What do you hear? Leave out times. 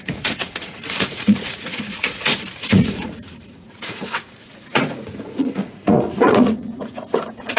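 A sealed trading-card hobby box being unwrapped and handled. Plastic wrap crinkles and tears, and the cardboard box gives short taps and scrapes.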